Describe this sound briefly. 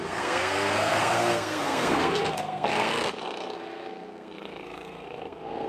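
Supercharged Mercedes E63 AMG's M156 6.2-litre V8 under hard acceleration. The revs climb and drop sharply several times over as it works through the gears.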